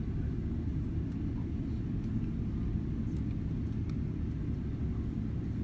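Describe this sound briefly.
Cabin noise of a Boeing 777-300ER taxiing: a steady low rumble from its GE90 engines at low taxi thrust and the gear rolling on the taxiway, with a steady low hum underneath.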